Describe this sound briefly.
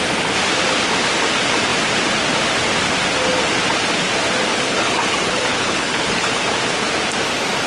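Steady rain storm, a dense even hiss of rainfall.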